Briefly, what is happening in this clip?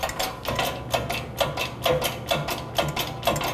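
Hydraulic shop press working as it presses a wheel hub into a new front wheel bearing in a steering knuckle.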